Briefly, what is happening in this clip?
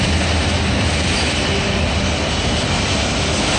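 Long string of autorack freight cars rolling past close by: the loud, steady rumble of steel wheels on rail.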